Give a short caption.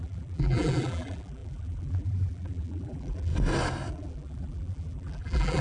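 Cotton embroidery thread drawn through 14-count cross-stitch fabric.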